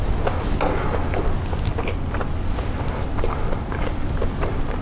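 A person chewing a mouthful of salad, with small irregular crunching clicks.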